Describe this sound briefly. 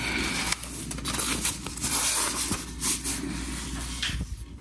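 Curtain fabric rustling and brushing against the microphone as the curtains are untied and drawn shut.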